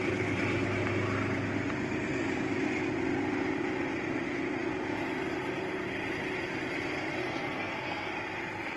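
Metro-North Shoreliner push-pull train pulling away from the platform: a steady locomotive hum with a low held drone that drops out about one and a half seconds in, fading slowly as the train moves off.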